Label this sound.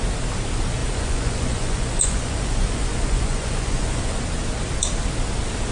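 computer mouse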